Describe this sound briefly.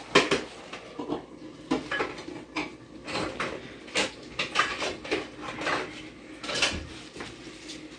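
Metal utensils and dishes clinking and knocking irregularly.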